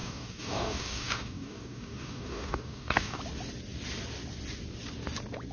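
Rustling of rice leaves close to the microphone, with scattered small clicks and wet sounds, as weeds are pulled by hand from between rice plants in a flooded paddy.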